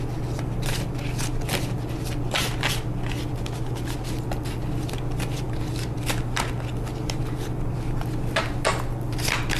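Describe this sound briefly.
A small deck of oracle cards being shuffled by hand.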